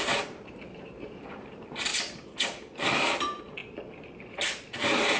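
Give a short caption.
A person slurping ramen noodles and broth.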